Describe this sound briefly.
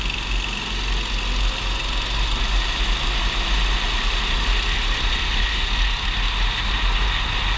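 Racing go-kart engines running hard, heard from an onboard camera on the kart in a pack of other karts, over a steady deep rumble.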